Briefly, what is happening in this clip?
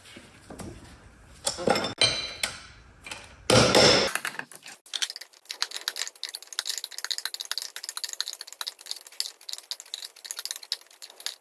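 Steel wrench and hydraulic hose fitting clinking as the fitting is threaded onto the hose: a few sharp metal clicks and clanks.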